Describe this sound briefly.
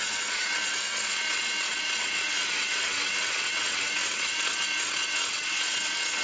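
Die grinder spinning an egg-shaped carbide burr under load, cutting and rounding the valve guide boss inside an aluminium cylinder-head port.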